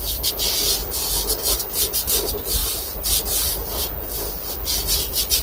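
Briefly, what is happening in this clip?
Green abrasive scouring pad scrubbed back and forth over a metal lathe's bed ways, a faint rasping hiss with each stroke, working off leftover rust.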